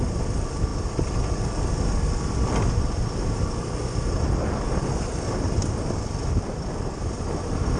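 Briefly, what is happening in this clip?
Suzuki DR350SE's single-cylinder four-stroke engine running steadily under way on a dirt track, heard from the bike itself under heavy wind rumble on the microphone.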